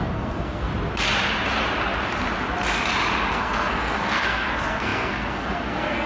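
Ice hockey play on the rink: a sharp crack of stick or puck about a second in, then skate blades scraping the ice in hissing swells over steady arena background noise.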